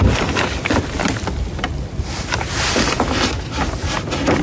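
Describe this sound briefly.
Irregular rustling and crunching with scattered knocks, from someone moving about on dry fallen leaves beside the beehives.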